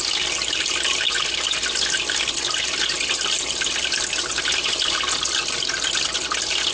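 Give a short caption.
Aquarium water trickling and bubbling steadily, a fine splashing hiss that goes on without pause.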